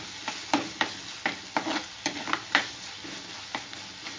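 Metal spoon stirring and scraping against an earthenware pot, knocking about two to three times a second, over the steady sizzle of tomatoes, garlic and spices frying in coconut oil.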